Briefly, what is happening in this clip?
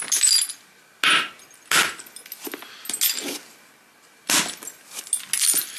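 A hammerstone strikes the edge of a stone biface disc during flintknapping, making sharp stony clicks and cracks. The strikes come in quick runs of several, with short pauses between runs.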